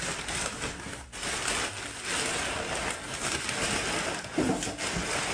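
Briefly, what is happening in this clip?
Crumpled brown kraft packing paper rustling and crinkling as it is handled and pulled aside inside a cardboard box.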